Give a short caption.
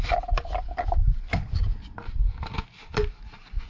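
Plastic pipe compression fittings and pipe being handled and pushed together by hand.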